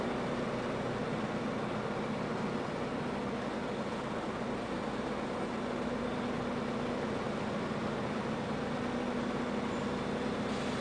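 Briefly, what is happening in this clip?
Cabin sound inside a Scania N94UA articulated city bus: the diesel engine runs with a steady drone while the bus rolls slowly.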